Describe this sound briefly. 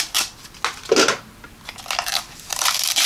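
Thin clear plastic film being peeled and crinkled off the hard plastic shell of an eye massager.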